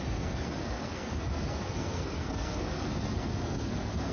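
Steady loud rush of whitewater rapids, with the low rumble of a jet boat's engine under load as it drives up through them.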